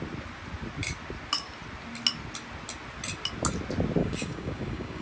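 Metal forks clinking and scraping against ceramic plates, about seven sharp clinks with a brief ring. Under them, the chewing and mouth sounds of two people eating pasta.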